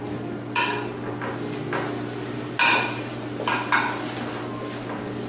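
Metal spoon stirring apple and oat mixture in a glass baking dish, clinking sharply against the glass about five times, the loudest about two and a half seconds in.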